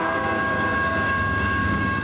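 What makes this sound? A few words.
train horn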